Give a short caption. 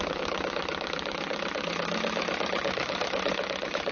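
Pedestal fan with an oversized modified blade running at high speed, giving a loud, steady whir of motor and rushing air with a fast, even rattling texture.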